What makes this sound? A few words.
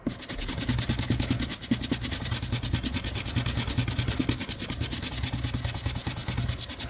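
ink blending tool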